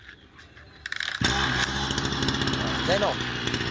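Small two-stroke, air-cooled brush cutter engine with a spring-assisted recoil starter, pull-started: a few starter clicks, then it catches about one and a half seconds in and keeps running steadily.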